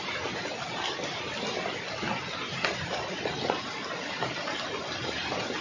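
Steady rain falling, an even hiss with scattered sharp ticks of drops.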